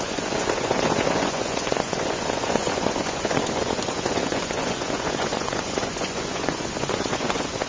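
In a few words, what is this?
rain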